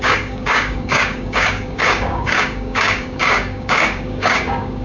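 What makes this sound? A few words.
pepper mill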